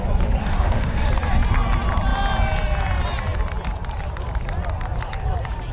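Players and spectators calling out at a football ground, their voices indistinct and overlapping, over a steady low rumble.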